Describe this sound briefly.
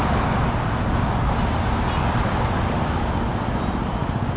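Steady road traffic: the continuous rumble of cars' tyres and engines going by.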